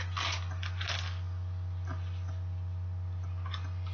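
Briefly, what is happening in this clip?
Hockey trading cards being handled and shuffled through by hand.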